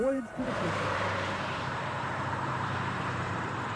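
Space Shuttle launch: a steady, loud rocket-exhaust noise from liftoff, starting under a second in and cutting off abruptly near the end.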